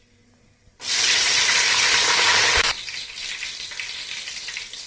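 Slit green chillies dropped into hot ghee and oil with whole spices, sizzling loudly as they hit the fat about a second in, then settling to a quieter steady sizzle after about two seconds.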